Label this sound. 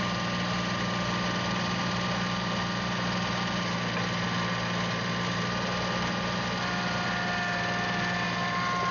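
diesel engine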